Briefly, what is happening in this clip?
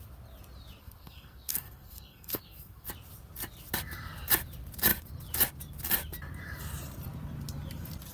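Hand preparation of fresh herbs on a wooden chopping board.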